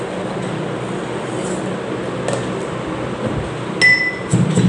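A steady background hum, then from about four seconds in a stainless steel pestle strikes a few times inside a steel mortar with a short metallic ring, crushing coriander seeds, cumin and black peppercorns.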